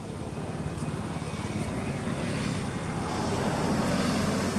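Engine noise of a passing motor vehicle, steady and growing gradually louder.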